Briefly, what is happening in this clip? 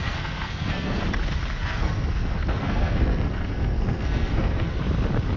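Wind rushing over the microphone of a skier's camera during a fast downhill run, with the hiss of skis sliding over packed snow.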